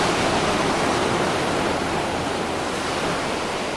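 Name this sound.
rushing noise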